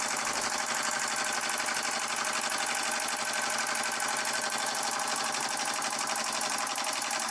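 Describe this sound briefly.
Empire B-43 model steam engine's single cylinder running fast with a rapid, even chuff that grows gradually louder.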